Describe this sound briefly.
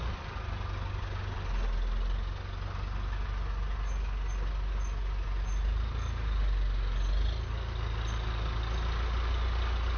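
Renault 70-34 tractor's diesel engine running.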